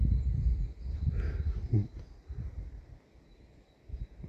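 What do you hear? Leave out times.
Low, uneven rumbling of wind and handling noise on a handheld camera's microphone.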